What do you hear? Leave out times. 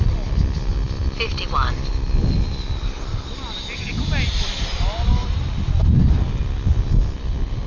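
Wind buffeting the microphone in gusts on an open slope.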